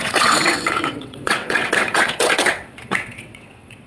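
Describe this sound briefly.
Small beads rattling in small clear plastic cups and spilling into a glass bowl, with the plastic cups clicking and tapping against the glass.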